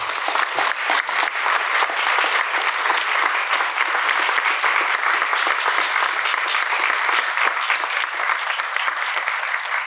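Audience applauding steadily after a lecture.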